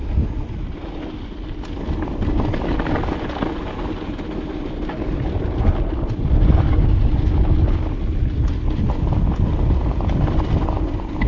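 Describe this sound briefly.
Mountain bike rolling fast down a dirt trail, heard from a chest-mounted camera: wind buffets the microphone in surges that swell and fade with speed, over a steady tyre hum and frequent short rattles and clicks from the bike.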